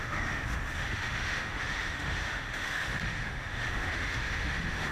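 Wind buffeting the microphone and water rushing along the hull of a sailboat under way, a steady rumble and hiss, with a faint click about three seconds in.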